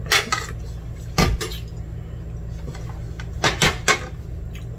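Fork clinking against a plate: several short, sharp clinks in three quick clusters, just after the start, about one and a half seconds in, and near the end.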